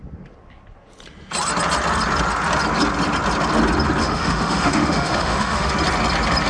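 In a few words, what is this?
anchor windlass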